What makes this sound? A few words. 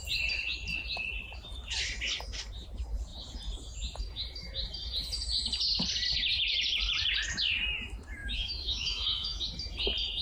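birds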